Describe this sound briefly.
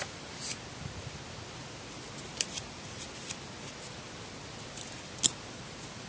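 Paper model sheets being handled.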